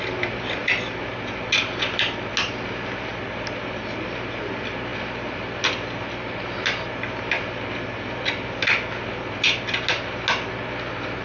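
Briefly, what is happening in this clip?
Plastic DVD cases being handled: irregular sharp clicks and taps, about fifteen of them, over a steady hiss and a low hum.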